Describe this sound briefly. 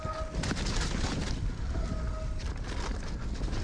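Mountain bike ridden fast down a dirt forest trail: wind rushing over the camera microphone, tyres rolling on dirt, and the bike rattling and knocking over bumps.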